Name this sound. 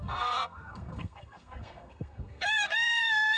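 rooster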